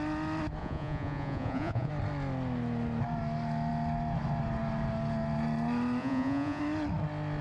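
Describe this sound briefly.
Naturally aspirated 4.0-litre flat-six of a 991.2 Porsche 911 GT3 RS with modified headers, heard loud at the exhaust, driven hard on track. Its pitch climbs under acceleration, steps down at upshifts, and sags as the driver lifts.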